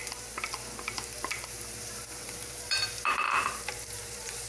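Chopped garlic, ginger and onion sizzling in hot oil in a frying pan, with small clicks and scrapes from a wooden spatula stirring them. About three seconds in there is a brief, louder clattering knock.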